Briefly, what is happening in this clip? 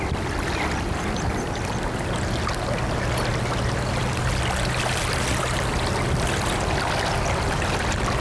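River water lapping and splashing, growing steadily louder as the passing superyacht's bow wave comes closer.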